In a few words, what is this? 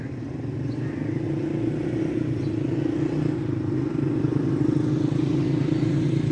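vehicle engine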